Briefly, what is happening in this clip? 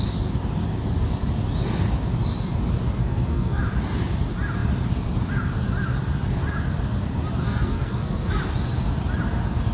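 Outdoor ambience: a steady high-pitched insect drone.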